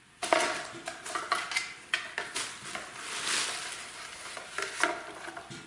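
A cellophane bag crinkling and crackling and a cardboard tube tapping and rolling on a tile floor as a kitten pounces on them and wrestles with them. A rapid run of crackles and taps starts about half a second in and thins out near the end.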